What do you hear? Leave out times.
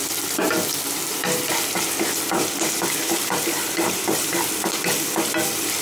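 Chopped onions, curry leaves and green chilli frying in oil in a kadai, a steady sizzle broken by frequent sharp clicks and scrapes of a utensil stirring against the pan.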